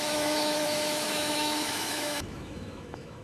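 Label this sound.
CNC router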